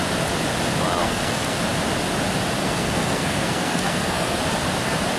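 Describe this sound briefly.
Floodwater of the Ottauquechee River in spate, rushing and churning under and around a wooden covered bridge: a steady, loud rush of torrent water.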